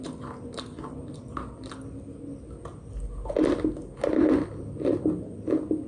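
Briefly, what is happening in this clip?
A person biting and chewing hard, crunchy slate sticks: a few sharp snaps as pieces are bitten off.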